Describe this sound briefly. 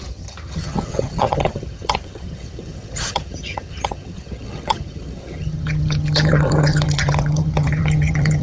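Cat chewing a whole raw chick, with a dense run of small wet bites and crunches over a steady low hum.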